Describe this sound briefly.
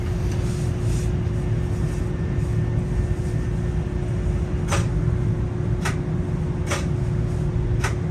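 Nagasaki Electric Tramway streetcar heard from inside at the front.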